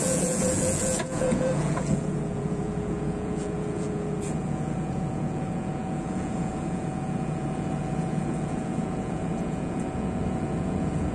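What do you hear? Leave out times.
MTR M-Train pulling away from the station and accelerating.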